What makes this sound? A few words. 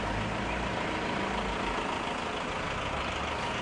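traffic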